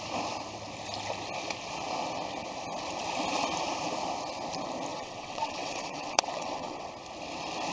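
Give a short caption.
Small lake waves lapping and washing on a sandy shore, a steady wash of water noise.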